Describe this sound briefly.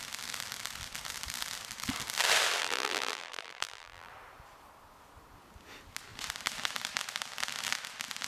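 Ground firework fountain-and-mine combination going off.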